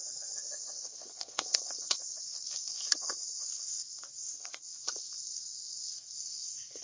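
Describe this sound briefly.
Steady high-pitched drone of forest insects, with scattered light rustles and crackles of dry leaf litter as long-tailed macaques shift on the forest floor.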